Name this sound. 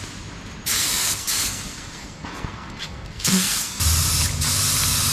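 spray gun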